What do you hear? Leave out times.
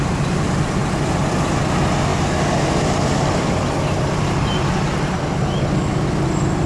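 Road traffic at an intersection: cars driving by steadily.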